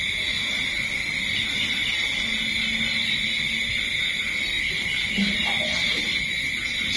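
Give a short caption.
Steady chorus of night insects, crickets trilling without a break at two high pitches.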